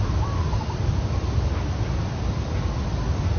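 Steady outdoor background noise, a low rumble under an even hiss, with a faint short chirping call around half a second to half a second in.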